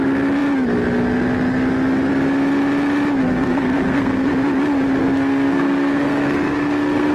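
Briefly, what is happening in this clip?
Sport motorcycle engine at high revs, accelerating hard with two upshifts early on, each a sudden drop in pitch before it climbs again.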